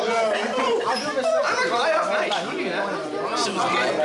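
Several young male voices talking over one another: loud, overlapping chatter with no single clear speaker.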